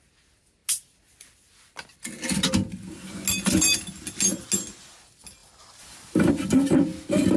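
Split firewood being laid into the firebox of a small sheet-metal wood stove: wood knocking and scraping on thin metal with a light metallic ring, in two bouts of clatter after a single click.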